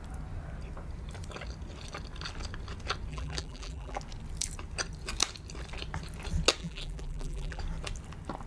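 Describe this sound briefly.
Close-miked chewing of biryani: wet mouth clicks and smacks of rice and soft pieces being bitten and chewed, over a steady low hum.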